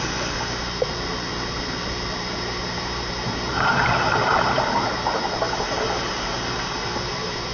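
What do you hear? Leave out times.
Scuba diver breathing through a regulator underwater, over a steady hiss.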